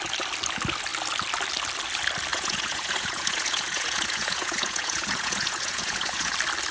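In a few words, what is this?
stream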